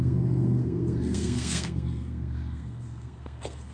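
A road vehicle's engine hum passing and fading steadily away, with a brief hiss about one and a half seconds in.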